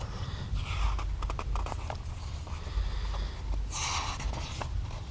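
Paper pages of a model kit's instruction booklet being handled and turned: soft rustling and small ticks, with a louder swish of a page turning about four seconds in.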